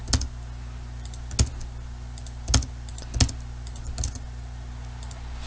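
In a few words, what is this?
computer keyboard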